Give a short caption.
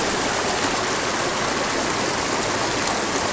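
Small creek water running steadily over shallow riffles, an even rushing and babbling.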